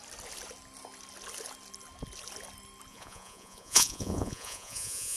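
A sharp splash in shallow water about four seconds in, with smaller knocks and sloshing before it and a hissing rush of water near the end, over faint steady tones.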